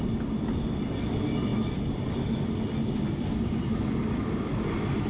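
Carris Remodelado heritage tram running along the street, heard from inside the car: a loud, steady running noise of its motor and wheels on the rails.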